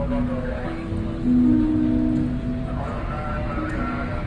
Commemorate the Tiananmen Incident., Sony PCM D50 + Soundman OKM II
台北市 (Taipei City), 中華民國, June 2012